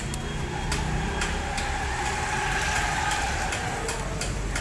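Light, irregular metallic clicks of the small fittings on a Hero Splendor motorcycle's rear brake rod and brake arm as they are handled and fitted by hand, over a steady low background hum, with a faint drawn-out tone swelling and fading in the middle seconds.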